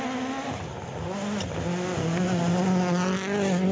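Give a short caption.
World Rally Championship Rally1 cars' turbocharged four-cylinder engines at full throttle on gravel, the engine note rising and falling with each gear change.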